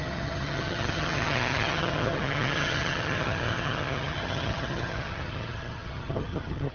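Heavy truck engine running with a steady low drone, swelling about two seconds in and fading after about four seconds. A few knocks near the end.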